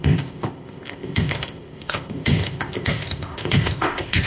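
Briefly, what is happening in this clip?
Hydraulic bottle jack mounted upside down, pumped by hand with its lever handle.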